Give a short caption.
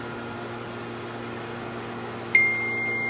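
A steady electrical hum throughout.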